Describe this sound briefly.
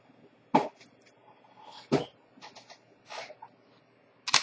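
Sharp metal clicks and taps from a pin tool and the steel folding clasp of a Chanel J12 bracelet being worked by hand.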